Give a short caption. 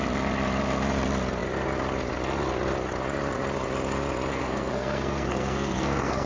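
Toro TimeMaster 30 walk-behind lawn mower engine running at a steady speed.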